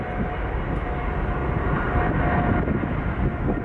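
Etihad Cargo Boeing 777F's twin GE90 turbofans running at takeoff thrust on the takeoff roll: a loud, steady jet noise with a faint steady whine on top.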